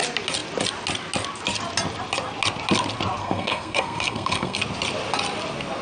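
Metal spoon beating egg and pumpkin in a stainless steel bowl, clinking against the bowl in quick, uneven strikes, a few a second.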